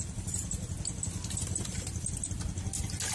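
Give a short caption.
Steady low engine-like drone.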